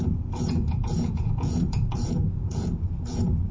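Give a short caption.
Hand ratchet clicking as it runs the nut down onto the upper stud of a front shock absorber.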